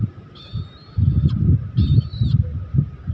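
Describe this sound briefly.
Brahminy kite calling with three short, high squealing cries, over uneven bursts of low rumble.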